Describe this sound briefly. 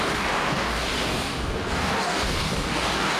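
Sea waves washing onto a sandy beach, surging and fading several times, with wind rumbling on the microphone.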